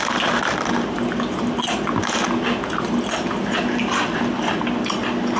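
Close-up chewing of crunchy potato chips, with scattered sharp crackles as they break between the teeth.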